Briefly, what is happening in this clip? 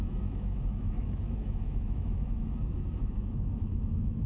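Steady low rumble of a car's engine and tyres heard from inside the cabin while driving.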